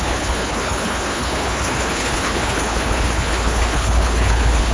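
Fast-flowing glacial meltwater river rushing: a steady, even roar with a deep rumble underneath.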